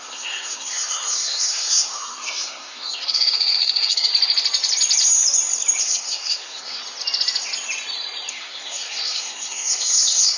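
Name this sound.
bird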